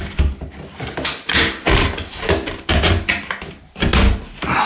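Exhaust fan housing knocking and bumping against the plasterboard ceiling as it is pushed up into the cutout: a string of irregular thunks, the loudest about four seconds in.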